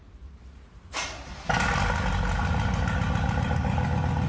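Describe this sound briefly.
Straight-piped exhaust of a 1992 GMC Sierra 1500 pickup as the engine starts: a brief burst of noise and a near-pause.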